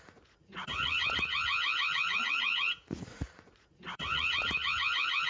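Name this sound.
doorbell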